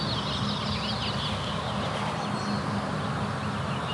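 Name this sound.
ambience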